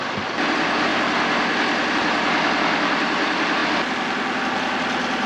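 An engine idling with a steady low hum. The sound jumps louder about half a second in and shifts in tone abruptly a few seconds later.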